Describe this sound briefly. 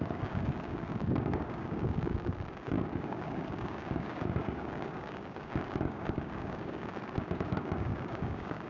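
Daytime fireworks display.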